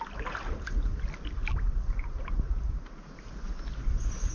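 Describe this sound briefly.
Paddle strokes and water splashing as an Ally folding canoe comes in to the shore, over a low wind rumble.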